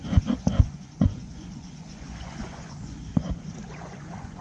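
Spinning rod and reel being worked on a retrieve, with sharp handling clicks and knocks, several in the first second and a half and one more a little past the middle.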